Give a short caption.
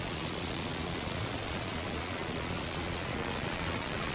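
Steady rush of water from a waterfall, with no distinct events, growing gradually louder.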